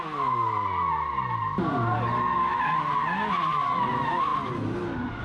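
A car drifting on concrete, its tyres squealing steadily while the engine revs rise and fall over and over as the driver works the throttle through the slide.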